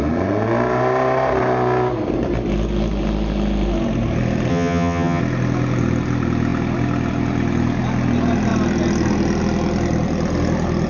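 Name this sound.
motorcycle engine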